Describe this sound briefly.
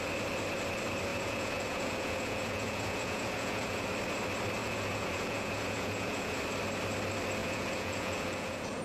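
Steady, loud engine-room machinery noise.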